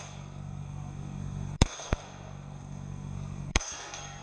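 Two loud pistol shots about two seconds apart, fired at a steel spinner target, with a smaller sharp crack just after the first; the second shot is followed by brief ringing of a struck steel plate.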